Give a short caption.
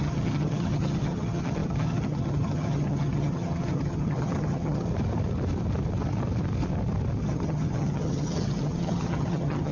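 Steady rumble of wind buffeting the microphone on a moving motorbike, with the motorbike engines running at a steady cruise beneath it.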